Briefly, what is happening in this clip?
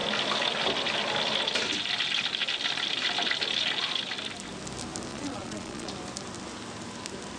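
Fried rice frying in a large wok, a steady hissing sizzle.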